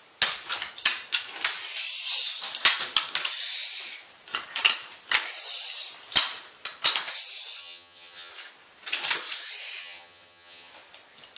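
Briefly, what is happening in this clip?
Small toy trains pushed by hand along a wooden railway track, rattling and clacking, with many sharp clicks and knocks as the pieces bump together and over the track joints.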